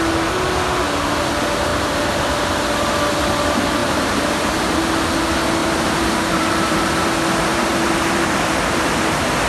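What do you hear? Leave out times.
Steady rush of a mountain river running white over boulders in a narrow gorge. A few faint held tones sit over the noise.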